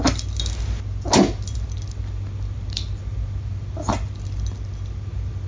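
Yorkshire terrier sneezing in a few short, sharp bursts, the loudest about a second in, with the metal tags on its collar jingling.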